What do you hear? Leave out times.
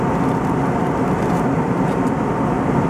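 Steady in-flight cabin noise of an Airbus A320-251N: a constant rush of airflow with the even hum of its CFM LEAP-1A engines.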